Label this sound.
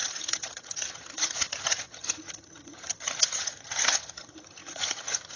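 Rubik's cube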